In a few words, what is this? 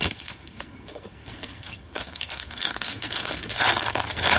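card pack wrapper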